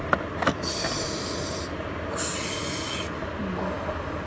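Small plastic dollhouse pieces being handled: two light clicks in the first second, then two stretches of hissy plastic-on-plastic rubbing as a plastic doll is set into a toy crib.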